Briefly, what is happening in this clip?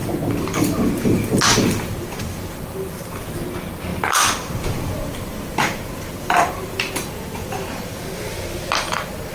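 Scattered sharp clicks and knocks of wooden peg-puzzle pieces being picked up and set down on a laminate floor and a wooden puzzle board, about half a dozen.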